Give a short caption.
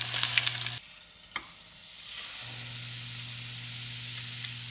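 Food frying and sizzling in a pan while it is stirred, with small taps and scrapes of a utensil over a steady low hum. The sound changes abruptly several times.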